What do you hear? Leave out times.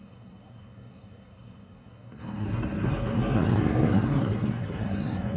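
Night insects, crickets, chirping steadily in high, thin tones.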